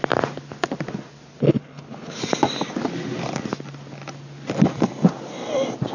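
Handling noise: scattered clicks and knocks with faint rustling, as a handheld camera is moved about a room. The loudest knock is a little before five seconds in, with a quick cluster of them near the end.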